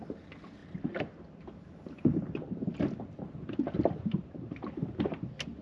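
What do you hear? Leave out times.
Handling noises from fishing tackle in an inflatable boat.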